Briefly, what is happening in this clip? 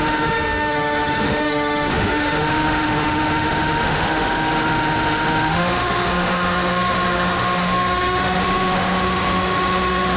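Onboard sound of a Tek Sumo model flying wing's motor driving an oversized propeller in flight, a loud steady whine at constant pitch.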